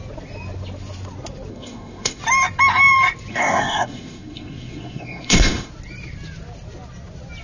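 A rooster crows about two seconds in. About a second and a half after the crow ends, a Philippine footpump-charged air rifle fires once with a single sharp, loud report, the loudest sound here.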